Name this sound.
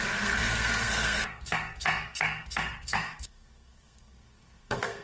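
hand mixer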